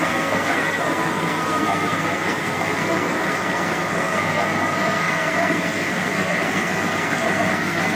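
Steady aquarium filtration noise: pumps running and water flowing, with a couple of faint, steady high whines.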